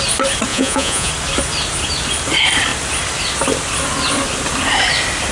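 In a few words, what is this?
insects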